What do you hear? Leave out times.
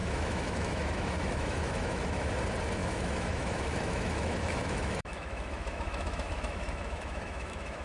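Class 31 diesel-electric locomotive's engine running steadily with a deep, heavy rumble.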